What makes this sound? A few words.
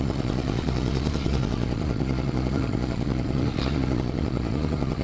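motorcycle engine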